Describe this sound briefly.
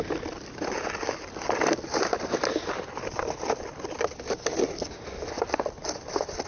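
Footsteps crunching in snow: an irregular run of short crunches and sharp clicks.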